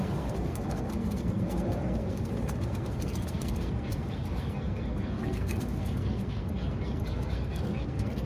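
Rain falling, heard as a steady hiss with scattered drop clicks, with a run of short, high bird peeps falling in pitch through the middle.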